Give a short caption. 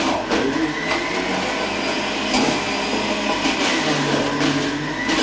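Electric centrifugal juicer running loudly while coriander and carrots are fed down its chute. Its whine keeps dropping in pitch and recovering as the motor takes the load of each piece.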